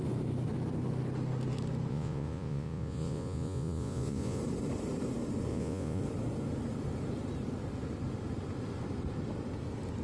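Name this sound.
ocean waves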